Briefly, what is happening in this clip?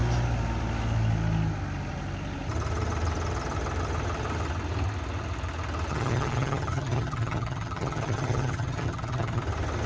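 Diesel farm engines running under load.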